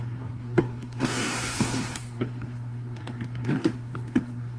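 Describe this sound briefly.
Cordless drill-driver backing three small screws out of a plastic window switch housing.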